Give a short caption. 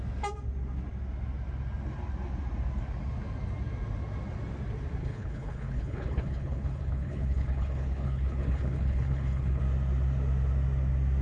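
Articulated lorries' diesel engines rumbling as they pull out and pass close by.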